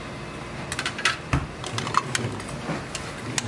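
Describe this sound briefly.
Metal scoop and utensils clinking and scraping against stainless steel bowls as radish kimchi is dished up, in scattered sharp clicks over a steady background hum.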